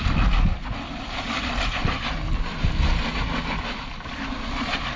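Wind gusting on the microphone in irregular low rumbling buffets, strongest in the first second, over a steady rushing background.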